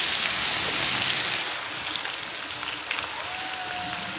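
A frying pan of freshwater mussels and vegetables sizzling in oil over a wood fire: a steady hiss with small crackles, a little quieter from about one and a half seconds in.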